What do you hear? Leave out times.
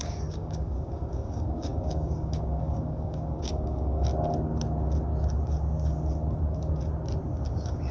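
Short dabbing and scraping strokes of a painting tool on a stretched canvas, heard as a quick, irregular run of small scratchy ticks over a steady low rumble.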